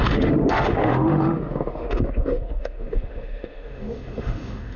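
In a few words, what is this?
water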